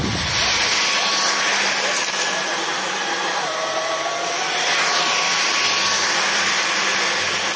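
Cordless stick vacuum running on carpet: a steady hiss with a faint thin whine, swelling and easing a few times. The sound cuts out for a moment near the end.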